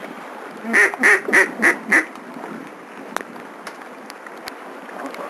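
A mallard duck call blown in two quick runs of loud quacks, about four notes and then five, to ducks on their way in. After that there is steady wind noise and one sharp click about three seconds in.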